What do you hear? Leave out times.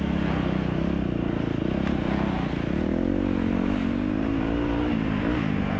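Motocross bike engine heard up close from on the bike, revving up and dropping back again and again as the rider twists and rolls off the throttle through the gears around a dirt track.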